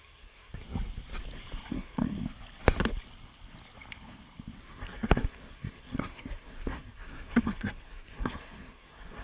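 Kayak paddle strokes, starting about half a second in: irregular splashing and dull knocks, with three sharp clacks of the paddle against the kayak.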